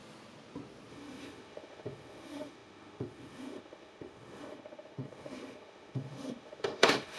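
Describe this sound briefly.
A flat sharpening stone, held by hand, is rubbed in short rasping strokes along the steel edge of a clamped chef's knife.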